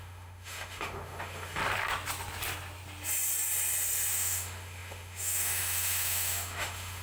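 A woman drawing out the hissing /s/ phonic sound twice, each hiss about a second and a half long, over a steady low electrical hum.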